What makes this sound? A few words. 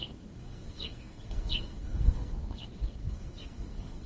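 northern cardinal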